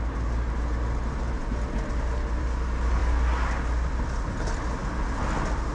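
Car driving along a road, heard from inside the cabin: a steady low rumble of engine and tyres, swelling a little louder about halfway through.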